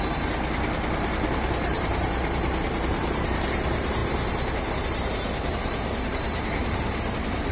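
A 16-wheeler truck's diesel engine running, a steady low rumble with a high hiss over it.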